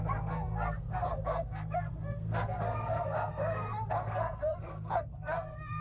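A team of harnessed sled huskies barking, yelping and whining all at once, many high overlapping calls with no pause: the excited noise of sled dogs hitched and waiting to run. A steady low rumble runs underneath.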